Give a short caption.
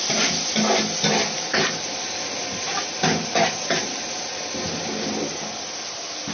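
Pots and kitchen utensils knocking and clattering irregularly.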